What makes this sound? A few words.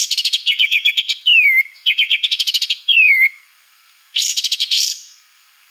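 songbird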